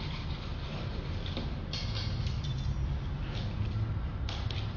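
White PVC electrical conduit being handled and shifted on a concrete floor, with short scrapes and knocks about two seconds in and near the end, over a steady low hum.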